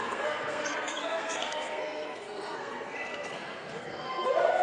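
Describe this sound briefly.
Basketball game court sound: the ball dribbled on the hardwood floor, with sneaker squeaks and scattered voices in a large, echoing arena.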